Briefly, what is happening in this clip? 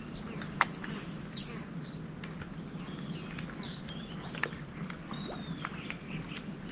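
Wild birds chirping and calling at intervals, faint overall: short falling whistles and a few quick rattling runs of notes.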